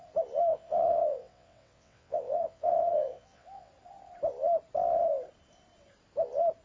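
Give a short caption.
Spotted dove (tekukur) cooing.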